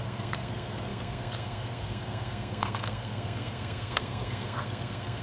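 Patch tape and a plastic rink liner being handled as the liner is tacked to wood boards: scattered small clicks and taps, a quick cluster a little past the middle and a sharper click near the end, over a steady low hum.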